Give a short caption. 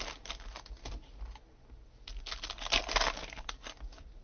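Foil trading-card pack wrappers being torn open and crinkled by hand.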